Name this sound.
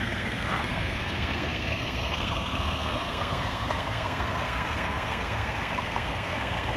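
waterfall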